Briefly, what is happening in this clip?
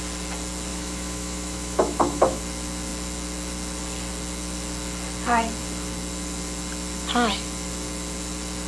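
Steady electrical mains hum on the soundtrack.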